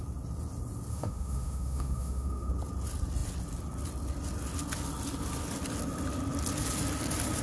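Thin silver foil film of a hot-air balloon envelope crinkling and rustling as it is handled, with a few scattered crackles and more rustle near the end, over a steady low rumble.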